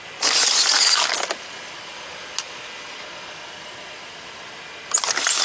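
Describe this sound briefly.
A car tyre slowly crushing plastic objects on asphalt.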